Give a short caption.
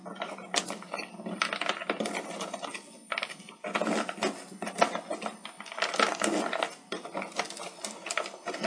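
Pieces of pine bark clicking and rattling against each other and the plastic Aircone pot as fingers press them into the gaps around the orchid's root ball, in many small, irregular clicks.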